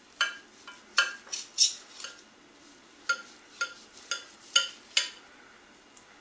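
Carving knife and fork clinking against a ceramic platter while slicing roast pork: about ten short, ringing clinks in two runs, roughly two a second, stopping about five seconds in.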